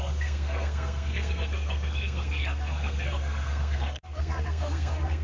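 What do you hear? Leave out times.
Boat engine running with a steady low drone.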